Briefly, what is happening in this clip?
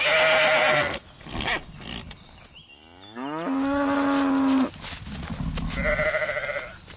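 Farm animal calls.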